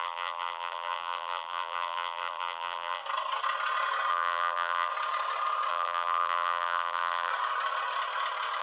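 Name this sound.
model locomotive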